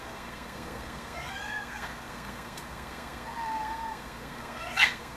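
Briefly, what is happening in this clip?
A black house cat meowing several times while being held and hugged, each call gliding in pitch.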